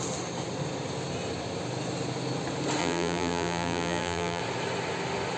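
A machine running steadily with a continuous hum, a little louder from about two and a half seconds in.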